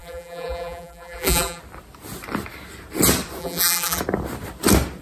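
A knife stabbing repeatedly into a stuffed fabric bundle: about five sharp thuds spread over several seconds, the first, about a second in, the loudest.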